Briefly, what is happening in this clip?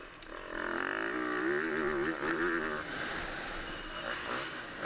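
Yamaha YZ450F four-stroke single-cylinder motocross engine under way, repeatedly revving up hard and easing off.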